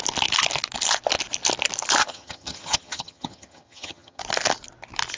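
Foil wrapper of a baseball card pack being torn open and crinkled by hand: a dense run of sharp crackles, loudest in the first two seconds, then lighter, quieter crinkling.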